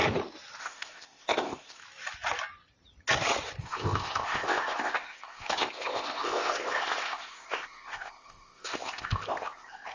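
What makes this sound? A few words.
spade in mud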